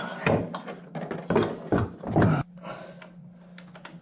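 Irregular metallic clinks and clunks of metal parts and tools being handled, several sharp knocks in the first two and a half seconds, over a faint steady low hum.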